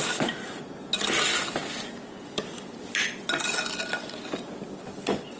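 A metal spoon stirring berries and sugar in a ceramic bowl: repeated scraping swishes with occasional clinks of the spoon against the bowl.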